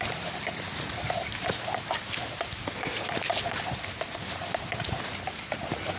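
Small dogs walking on leashes over a concrete sidewalk: light, irregular clicking and tapping of their claws on the pavement, about three clicks a second.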